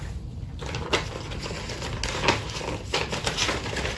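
Paper ballot sheets being handled and torn apart by hand: rustling with irregular short crackles and ticks.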